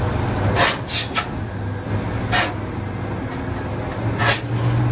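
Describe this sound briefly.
Caterpillar 988B wheel loader's big V8 diesel engine running and working under load as it handles a marble block.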